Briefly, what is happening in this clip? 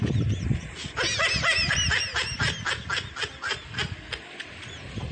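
People laughing in high-pitched, rapidly repeated giggles: a long fit of laughter that trails off.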